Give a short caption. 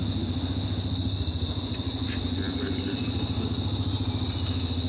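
A small engine idling steadily in the background, its low hum pulsing evenly, under a steady high-pitched insect drone.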